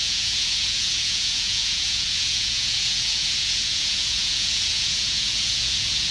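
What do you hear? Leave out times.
Dense, continuous chattering of a huge flock of small birds massed in trees, thought to be sparrows. So many call at once that it blends into a steady, high, hiss-like din.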